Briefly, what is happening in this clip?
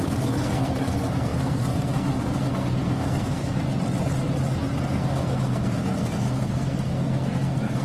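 Dragster engines idling at the starting line: a loud, steady low drone that holds the same pitch throughout.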